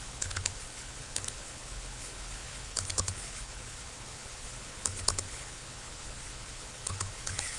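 Keys clicking on a computer keyboard as a number is typed, in five short runs of two to four quick keystrokes spaced a second or two apart.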